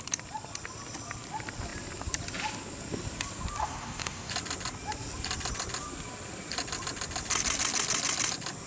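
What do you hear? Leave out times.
Forest ambience: a steady high insect drone with a short chirp repeating.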